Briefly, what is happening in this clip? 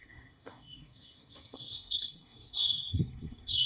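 Common nightingale singing.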